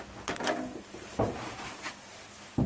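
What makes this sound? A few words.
knocks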